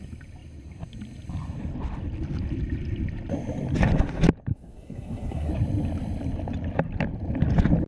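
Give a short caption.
Scuba regulator breathing heard underwater.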